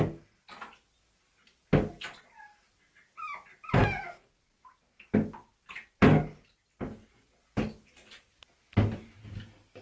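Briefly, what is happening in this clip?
Water splashing and sloshing in a small bath while a pug puppy is washed.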